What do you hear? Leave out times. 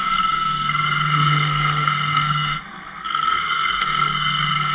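Turning tool cutting the outside of a spinning segmented pear-wood vase on a wood lathe.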